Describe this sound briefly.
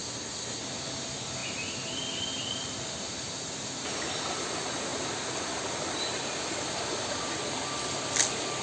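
Steady forest ambience, a hiss of insects.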